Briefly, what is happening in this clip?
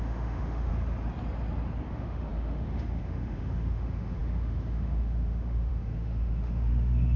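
Road traffic: a steady low engine rumble.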